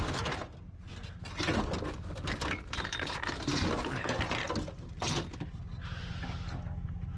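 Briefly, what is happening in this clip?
Heavy metal clanking, banging and scraping as a drill press is wrestled up onto a loaded scrap truck. There are repeated knocks and crashes with stretches of grinding and dragging, over a steady low hum.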